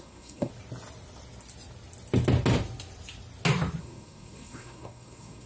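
Wooden spoon knocking against a stainless steel skillet: a quick run of sharp knocks about two and a half seconds in, then one more knock about a second later.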